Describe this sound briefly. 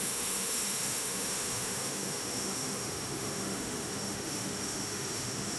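Several C-130 Hercules turboprop transports, with both six-bladed and four-bladed propellers, taxiing with all engines running.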